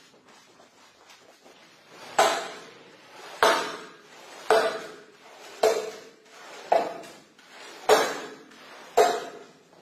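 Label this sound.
squeegee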